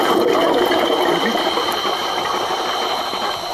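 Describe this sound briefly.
Scuba diver breathing through a regulator underwater.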